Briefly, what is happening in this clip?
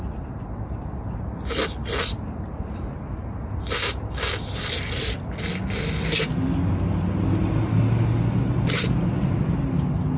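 Aerosol brake cleaner sprayed in short hissing bursts through a removed NOx sensor to flush carbon deposits out of its small holes.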